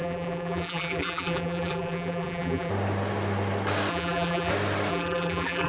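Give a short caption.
Stainless steel idiyappam steamer plates clinking and clattering as they are stacked into the steamer pot and the lid is set on.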